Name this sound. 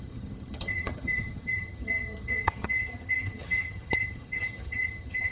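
microwave oven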